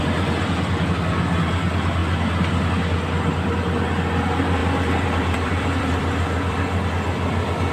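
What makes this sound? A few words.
combine harvester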